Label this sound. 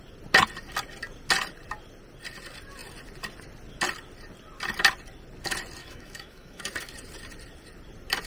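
tool strikes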